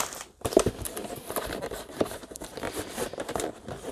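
Clear plastic bag of packaged diamond-painting drills crinkling and rustling as it is handled and set down on a table, with small taps.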